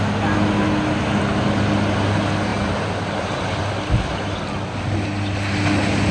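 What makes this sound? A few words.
surf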